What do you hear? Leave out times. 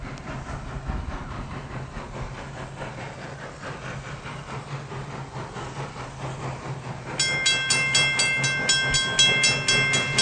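Everett Railroad No. 11, a 2-6-0 Mogul steam locomotive, working toward the listener with a low steady rumble.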